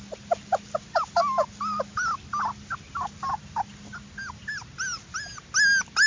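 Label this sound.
puppy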